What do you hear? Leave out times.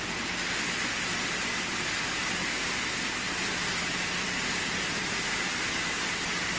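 Continuous vegetable blanching and cooling machine running: a steady rush of churning, bubbling water in its tank, with a steady machine hum under it.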